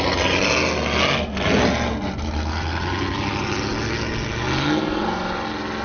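Trophy truck engine running as the race truck drives off down a dirt track, its note climbing with the throttle about four seconds in.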